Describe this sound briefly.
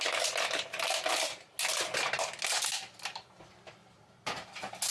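Thin plastic water bottle crinkling and crackling as it is handled and worked into a funnel.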